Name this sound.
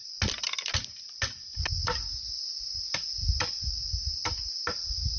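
chopping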